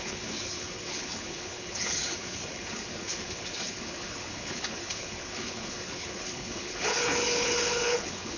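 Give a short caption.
A car radiator core assembly machine running, with a steady mechanical hum, repeated hisses of compressed air and clicks from its pneumatic cylinders.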